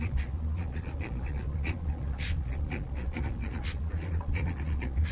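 Esterbrook Estie fountain pen's fine nib scratching faintly across notebook paper in short, irregular strokes as a word is written.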